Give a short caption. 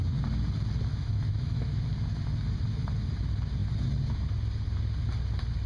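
Old Dodge Power Wagon truck engines running and revving under load as the trucks crawl through deep mud, the engine pitch rising and falling.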